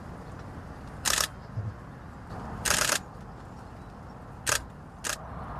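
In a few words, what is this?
camera shutter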